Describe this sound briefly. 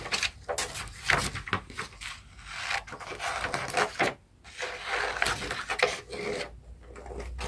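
Wool yarn rubbing and rustling against a small stuffed fabric doll head and the fingers as it is pulled and wound around the head.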